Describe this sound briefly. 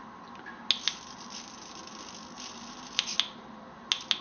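Small hobby servo in a model-railway point-motor mount, driven by a hand-held servo tester to centre it: faint short whirring movements with a few sharp clicks.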